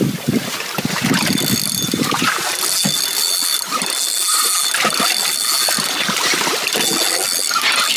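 Water slapping against a small boat's hull, with scattered knocks and handling thumps. A faint high whine comes and goes through the second half.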